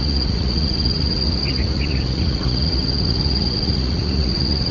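Insects trilling steadily in one continuous high tone, over a low rumble. A few faint short chirps come about two seconds in.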